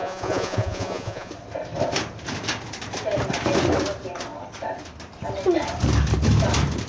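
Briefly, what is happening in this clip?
A young girl laughing and shrieking in play: short, high cries with gaps between them.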